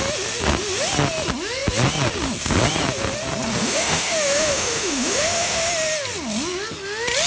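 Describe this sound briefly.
Pneumatic right-angle die grinder with a small abrasive disc grinding an iron casting.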